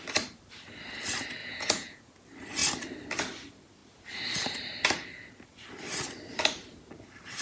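Pokémon trading cards slid one at a time across a hand-held stack, each a soft papery swish ending in a light snap: about eight in all, at uneven intervals.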